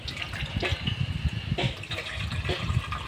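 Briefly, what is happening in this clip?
Water splashing and dripping into a steel bowl as a plate of sliced banana flower is rinsed and drained over it, with scattered clinks and knocks of the plate and bowl.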